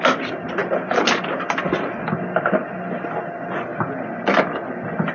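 Irregular clicks, taps and rustles of an HDMI cable being handled and plugged into a mini projector, the sharpest just after the start and again about four seconds in, over a faint steady hum.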